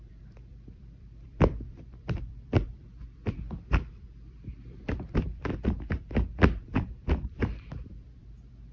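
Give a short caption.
A Balinese cat bunny-kicking a fabric bathrobe with its hind legs on a bed.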